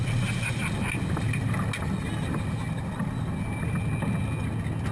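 Motorboat engine running at low speed, a steady low rumble, with water splashing against the hull and a couple of light knocks about one and two seconds in.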